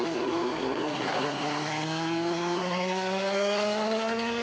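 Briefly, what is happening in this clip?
Suzuki GSX-R750 K5's inline-four engine at speed, heard from on the bike over wind rush.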